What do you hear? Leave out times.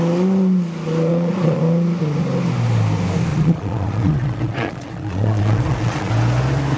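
Jeep engine revving hard, its pitch climbing and dropping again and again as the throttle is worked to push through a deep muddy water hole.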